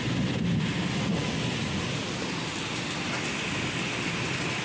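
Heavy downpour of rain mixed with hail, a steady hiss of water and ice striking the ground. A low rumble in the first second or so fades into the steady hiss.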